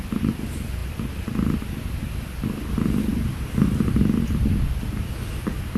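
Calico cat purring softly in slow, repeated swells while held against a fleece jacket.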